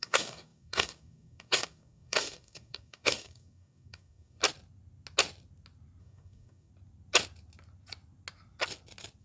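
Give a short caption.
Dry wood being broken up for firewood kindling.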